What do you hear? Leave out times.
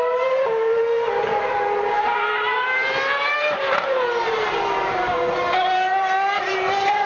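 Ferrari Formula One car's engine at high revs, a high-pitched scream.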